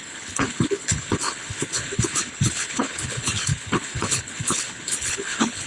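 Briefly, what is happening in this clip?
Kitchen knife slicing spring onions on a plastic chopping board.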